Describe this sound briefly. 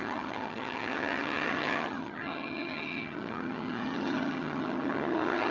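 A pack of winged sprint cars racing on a dirt oval, their V8 engines running hard in a continuous roar whose pitch wavers up and down as the cars pass and drop back.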